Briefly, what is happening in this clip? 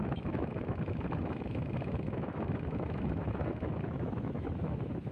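Heavy diesel trucks and street traffic passing close by, a loud, continuous engine rumble with motorbikes in the mix.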